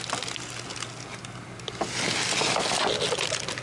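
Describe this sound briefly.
Handling of a cardboard bakery box and a plastic-wrapped takeout food container: scattered light clicks and taps.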